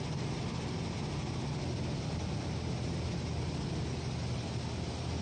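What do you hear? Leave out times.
Grain destoner and cleaning machine running steadily: a constant low hum under a broad, even rushing noise.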